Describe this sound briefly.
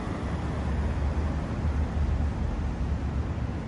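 City street traffic on the road beside the pavement: a steady low rumble of engines and tyres.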